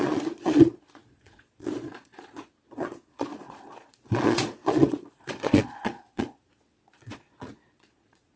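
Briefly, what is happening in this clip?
Bare hands spreading and smoothing loose peat in a polystyrene foam box: irregular rustling, crunching strokes with a few sharper scrapes. This is the peat cover, about 2 cm deep, being pressed level over the laid blackberry mother roots.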